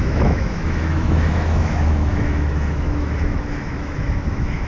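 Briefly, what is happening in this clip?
Wind buffeting the microphone of a camera riding on a moving road bicycle, a steady low rumble mixed with road noise on a wet road.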